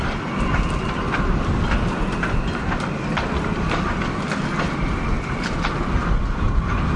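Wind through a crowded marina, with halyards and rigging clinking irregularly against masts over a low wind rumble.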